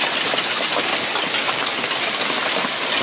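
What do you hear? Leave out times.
Hailstorm: hailstones falling hard on open ground, a dense, steady clatter of many small impacts.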